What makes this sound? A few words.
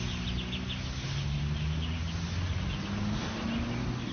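birds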